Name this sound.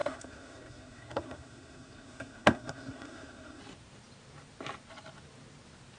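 tweezers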